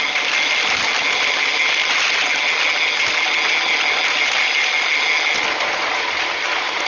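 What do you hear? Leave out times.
Road bike freehub ratchets buzzing as riders coast in a group, over wind and tyre noise.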